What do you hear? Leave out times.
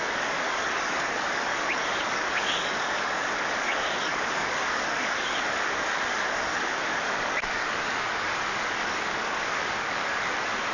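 Steady rush of flowing water, an even hiss-like noise that holds at the same level throughout.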